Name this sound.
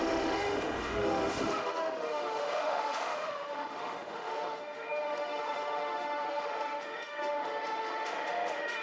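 train horn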